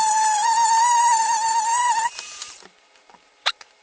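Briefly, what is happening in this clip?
Rotary tool with a thin cut-off wheel running at high speed, a steady whine, cutting through the metal shaft of a potentiometer; the pitch sags slightly under load.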